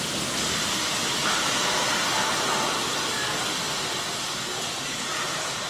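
Rainstorm sound played by an immersive nature projection: a steady hiss of heavy rainfall, easing slightly about halfway through.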